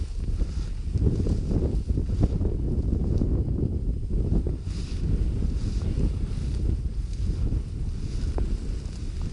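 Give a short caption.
Wind buffeting the microphone and dry grass brushing past while walking through a field, a dense rumble that swells and eases.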